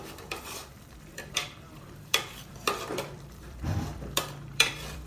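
Metal ladle stirring soup in a metal cooking pot, knocking and scraping against the pot's side about eight times.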